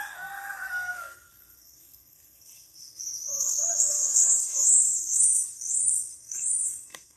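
A rooster crows once at the start. About three seconds in, a quick run of very high, rising-and-falling whistled calls follows, two or three notes a second, and it is the loudest sound.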